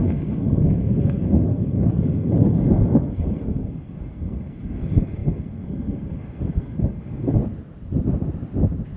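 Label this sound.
wind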